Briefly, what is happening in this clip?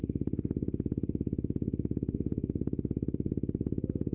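Enduro motorcycle engine running, its pitch rising and falling with the throttle as the bike is ridden over rough ground.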